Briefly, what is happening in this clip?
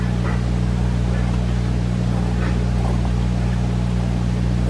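A steady low hum, with a few faint scratches as the beveled end of a Royal & Langnickel Zen brush handle is pressed along watercolour paper to score lines into it.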